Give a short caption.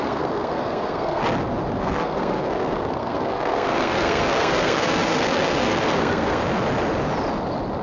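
Heavy wind rushing and buffeting over the camera microphone in flight: a loud, steady rush with no engine note.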